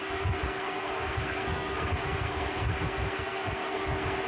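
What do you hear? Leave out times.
Steady mechanical hum of a room fan with a faint constant tone, broken by irregular soft low thuds.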